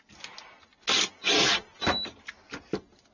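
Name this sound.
drill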